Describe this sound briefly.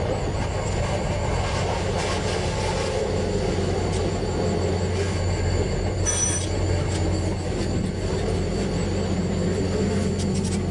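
KTR700-series diesel railcar running along the line: a steady engine drone with rail and running noise.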